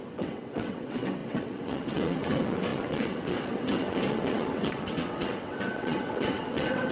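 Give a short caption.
Former Tokyu two-car electric train pulling out and passing by, its wheels clicking over rail joints and points in a fast, irregular run of clicks over a steady rumble.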